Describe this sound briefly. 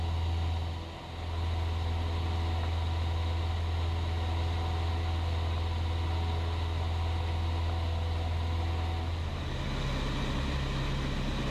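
Jodel DR1050 light aircraft's Continental O-200 four-cylinder engine and propeller running steadily in cruise flight, a loud, even, low drone.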